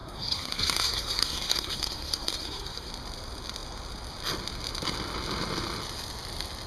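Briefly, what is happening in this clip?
Small fire crackling in a perforated fire basket.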